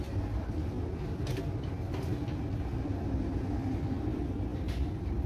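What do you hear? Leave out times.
Dubai Metro train running, heard from inside the car: a steady low rumble with a faint hum, and a few sharp clicks.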